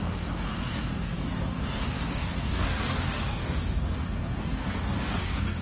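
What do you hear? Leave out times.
Harbourside ambience: a steady low mechanical hum under a rushing wash of wind and water that swells a couple of times.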